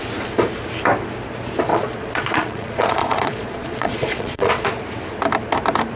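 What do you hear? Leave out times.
Irregular small clicks and taps of a plastic sanding stick and a 3D-printed resin diamond being handled and set down by gloved hands, with no sanding strokes.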